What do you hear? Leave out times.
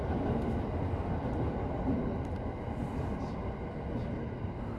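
Electric commuter train's running noise heard from inside the front car: steady motor and wheel-on-rail rumble.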